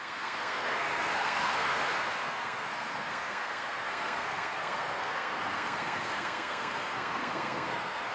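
Jet engine noise from a Boeing 757-300 airliner on final approach, gear down: a steady rushing roar that fades in at the start and is loudest about one and a half seconds in.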